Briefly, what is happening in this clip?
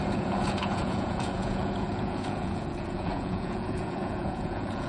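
Green John Deere tractor pulling a Maschio Gaspardo Gemella flail mulcher through corn stubble: the engine runs under load with the mulcher's rotors whirring and chopping stalks.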